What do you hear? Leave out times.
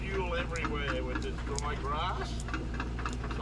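Excavator's diesel engine running steadily, heard from inside the cab. Wavering higher-pitched tones come and go over the engine.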